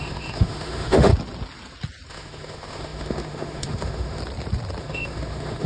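Rain falling on a tent: a steady hiss of rain with scattered drops tapping on the fabric, and one much louder thump about a second in.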